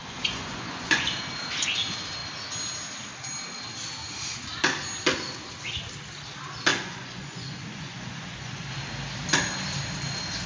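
Small metal chimes tinkling now and then, about eight separate strikes that each ring briefly at a high pitch, over a faint steady low hum.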